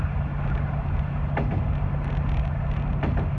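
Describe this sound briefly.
Diesel railcar on the JR Yosan Line's Iyonada section running along the track: a steady low engine drone over rumbling wheels.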